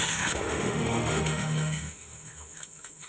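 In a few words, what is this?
pouring water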